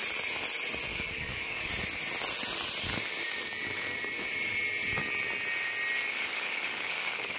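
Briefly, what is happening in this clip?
Handheld angle grinder with an abrasive disc grinding a steel pipe.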